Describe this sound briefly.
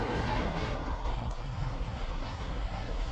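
Running noise of a fast-moving Indian express train, heard at its window: steady rushing wheel-and-rail noise with clickety-clack over the rail joints.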